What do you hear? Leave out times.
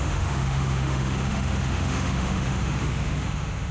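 A running engine.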